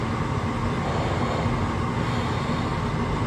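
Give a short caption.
Steady low background rumble of room noise picked up by a phone microphone, even and unchanging, with no other distinct sound.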